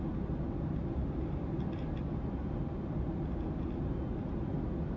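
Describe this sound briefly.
Airliner cabin noise in cruise: a steady rush of engine and airflow noise, heaviest in the low end, with faint steady hums in it.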